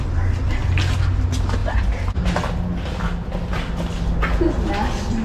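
Shoes scuffing and knocking on concrete as a person climbs into a storm-drain pipe, over a steady low rumble.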